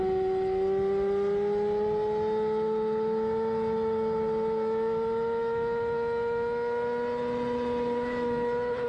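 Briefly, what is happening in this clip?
Superbike engine howling at high revs under throttle, its pitch climbing slowly through a long bend.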